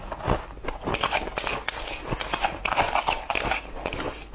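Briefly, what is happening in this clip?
Powdery ice being bitten and chewed close to a clip-on microphone: a dense, irregular run of crisp crunches and crackles throughout.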